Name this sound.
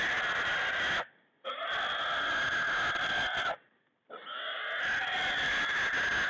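hog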